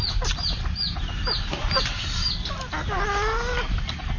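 Chickens calling: a quick run of short, high peeps in the first half, then one longer, lower call about three seconds in.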